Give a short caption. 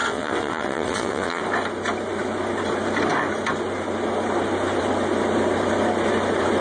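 Hanson cable shovel's McCormick-Deering engine running steadily under load as the shovel is worked through a dig.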